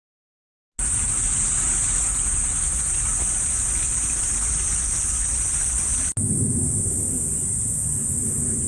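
Silent for about a second, then a steady, high-pitched insect chorus over a low outdoor rumble. It drops out for an instant at a cut about six seconds in, then carries on a little softer while the low rumble grows.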